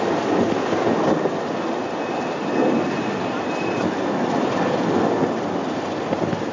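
Boeing 747's four jet engines at takeoff thrust as the airliner climbs out: a loud, steady rumble, with a faint high whine in the middle.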